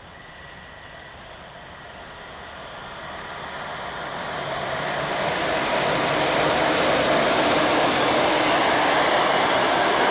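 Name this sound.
passenger train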